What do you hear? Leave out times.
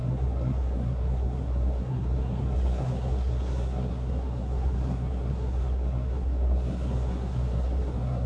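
Mercedes Actros lorry's diesel engine running steadily at low road speed, heard from inside the cab as a low drone.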